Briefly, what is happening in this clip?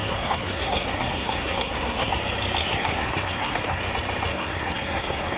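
Single-cylinder diesel engine of a Yanmar tracked rotary tiller running steadily with an even knocking beat.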